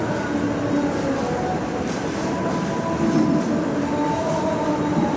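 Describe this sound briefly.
A man's voice over a loudspeaker system in an echoing hall, running on without clear pauses and smeared by reverberation so that the words are blurred.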